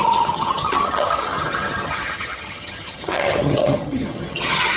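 Water running and dripping at a kitchen sink while cups of water are measured out for an Instant Pot, with a few sharp knocks a little after three seconds in and another short rush of water near the end.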